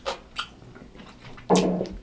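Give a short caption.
Close-miked eating sounds: irregular wet clicks and smacks of chewing fried sweet and sour pork, with wooden chopsticks clicking in a plastic container of sauce as pieces are picked up and dipped.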